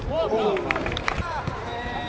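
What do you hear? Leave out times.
Players shouting calls to each other on a football pitch: short rising-and-falling yells from several voices.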